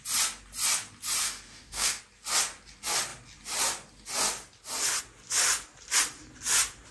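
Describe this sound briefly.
Short straw hand broom sweeping a floor.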